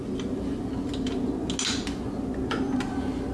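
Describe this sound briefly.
Irregular metallic clicks, taps and clanks of hand tools and metal fittings knocking against engine parts while charge-pipe bolts and clamps are worked into place, some coming in quick runs of several clicks.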